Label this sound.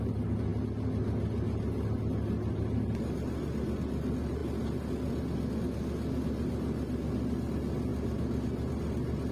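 bus engine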